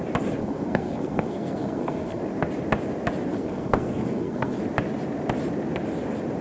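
Chalk writing on a chalkboard: faint, irregular light taps and short scratches of the chalk stick on the board, about two a second.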